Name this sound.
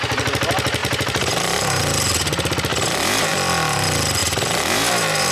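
motorcycle engine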